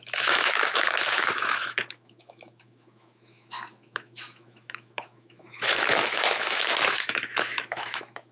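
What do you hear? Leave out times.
Plastic bag of shredded mozzarella crinkling as it is handled and shaken out over a mug, in three longer bursts of crackling.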